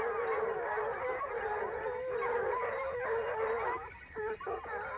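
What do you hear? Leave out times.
A pack of Ariégeois hounds bays together in full cry, many howling voices overlapping as the hounds run on a wild boar's trail.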